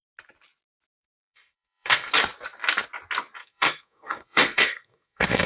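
Tarot cards being shuffled and handled: irregular snaps and taps start about one and a half seconds in, ending in a longer dense rustle near the end.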